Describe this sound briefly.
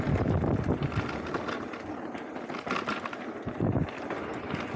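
Mountain bike rolling fast down a rough dirt and gravel trail: steady tyre noise over loose stones.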